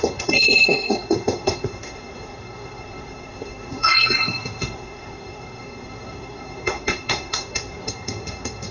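Eggs being cracked against the rims of stainless steel mixing bowls: runs of quick, sharp taps, two of which ring out metallically, about half a second in and again midway. Another run of lighter taps comes near the end.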